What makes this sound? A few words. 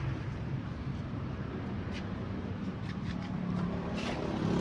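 vehicle engine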